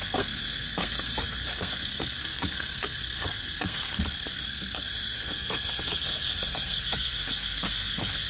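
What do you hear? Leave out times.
Steady chorus of crickets, a continuous shrill trill, over irregular scrapes and chops of a machete blade digging into dry sandy soil.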